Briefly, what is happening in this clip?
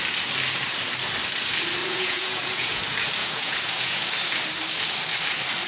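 Heavy rain falling steadily: an even hiss with a dense patter of drops.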